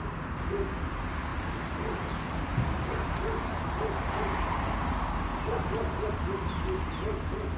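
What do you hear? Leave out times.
A dove cooing: soft, low hooting notes repeated in short phrases over and over, over a steady low rumble of road traffic, with a few faint high bird chirps.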